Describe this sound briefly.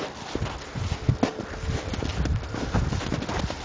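A paint horse moving in snow close to the microphone: irregular soft thuds and crunches of its hooves.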